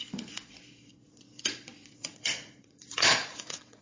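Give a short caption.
Sheet of printer paper being folded, bent and creased by hand.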